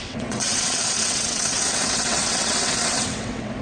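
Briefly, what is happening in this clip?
A loud mechanical rattle with a hiss, in two bursts that start and stop abruptly.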